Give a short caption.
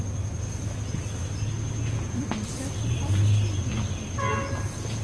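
Outdoor ambience carried by a steady high insect trill over a low rumble.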